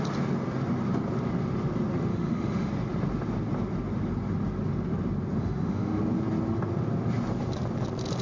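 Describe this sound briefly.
2011 MINI Cooper S's turbocharged four-cylinder engine heard from inside the cabin under hard track driving.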